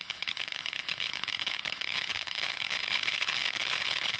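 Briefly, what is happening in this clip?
Royal Party Fire Phoenix conical firework fountain burning.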